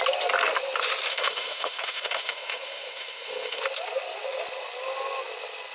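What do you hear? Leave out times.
Unpacking noises.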